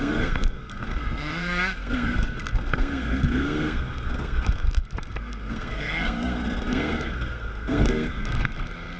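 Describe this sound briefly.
KTM 300 two-stroke dirt bike engine, heard from its own handlebars, revving up and falling back over and over as it rides a rough trail, with scattered knocks and clatter from the bike over the bumps.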